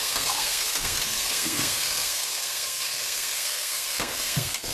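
Chopped tomatoes sizzling loudly in hot oil in a pressure cooker as they go into the fried onions and ginger-garlic paste, a steady hiss of steam and spitting fat. A steel ladle stirring knocks against the pan a couple of times near the end.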